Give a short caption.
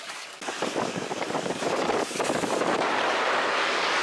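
Storm wind buffeting the microphone with waves breaking on rocks.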